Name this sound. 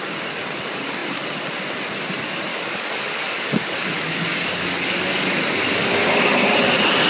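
rainstorm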